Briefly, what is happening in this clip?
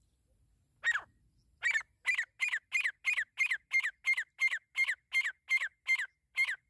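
Grey francolin (teetar) calling with loud, sharp notes that fall in pitch.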